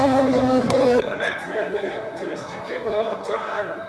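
People talking, a man's voice among them. The sound drops sharply about a second in, and quieter talk follows.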